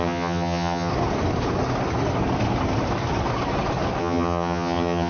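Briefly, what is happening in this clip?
Big Thunder Mountain Railroad mine-train roller coaster running along its track: a steady, loud rumble and rattle of the train's wheels and cars.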